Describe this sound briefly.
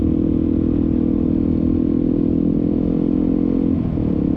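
Yamaha WR250R's 250 cc single-cylinder four-stroke engine running steadily under way.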